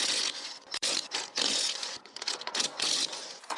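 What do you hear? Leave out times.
Cordless impact wrench hammering on trailer wheel lug nuts in rapid bursts.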